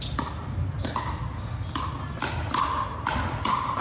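Pickleball paddles hitting a hollow plastic ball in a fast rally: a string of sharp pops, some ringing briefly in the large hall, coming quicker from about halfway through.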